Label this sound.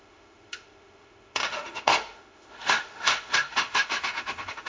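pot and spoon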